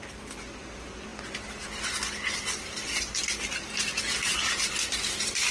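Rolled paper banknotes rustling and crinkling as they are pulled off a pineapple's stiff crown leaves, a run of crisp rustles and clicks that starts about one and a half seconds in and is loudest near the end.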